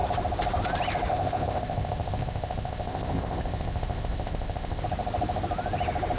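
Night-time animal calling: a continuous, fast-pulsing low trill, with a short rising call about a second in and another near the end.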